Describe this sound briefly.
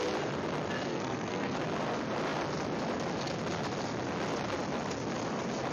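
Diesel locomotive's multi-chime air horn sounding three blasts for a road crossing, the last the longest, over a constant rushing noise.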